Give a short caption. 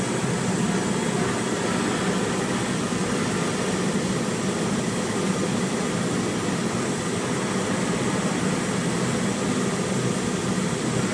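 Fume extractor fan over a brazing hearth running steadily, together with the hiss of a gas brazing torch flame heating a ladle of pewter to melt it.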